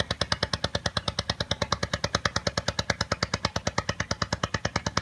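Small open boat's engine running with a fast, even beat of about eleven pulses a second.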